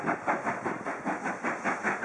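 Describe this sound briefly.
GWR 4200-class 2-8-0 heavy freight tank engine 4247 approaching under steam, its exhaust chuffing in a fast, even rhythm of beats.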